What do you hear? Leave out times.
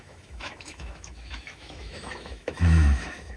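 A man eating: a fork clicking and scraping against a plate, with chewing.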